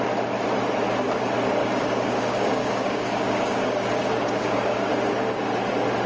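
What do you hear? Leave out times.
Diced onion and minced garlic sizzling steadily in hot oil in a nonstick wok as they are stirred, over a steady low hum.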